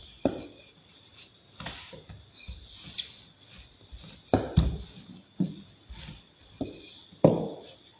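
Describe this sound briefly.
Wooden rolling pin rolling out dough on a floured wooden table: soft rubbing, broken by irregular wooden knocks of the pin against the tabletop.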